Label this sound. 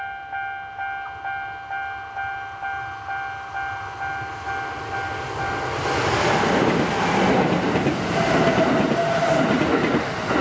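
level crossing bell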